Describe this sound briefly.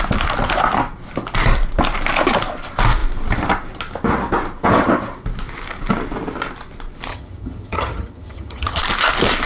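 Plastic wrapping on a box of trading cards and its packs being torn open and crumpled: irregular crinkling and tearing.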